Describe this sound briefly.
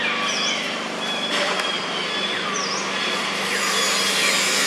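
Forest ambience: many short, high chirping calls that fall in pitch, repeated from several directions over a steady hiss and a low hum.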